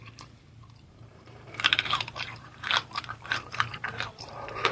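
Close-up chewing of a hard candy-coated grape, its shell cracking in many quick crisp crunches that start about one and a half seconds in.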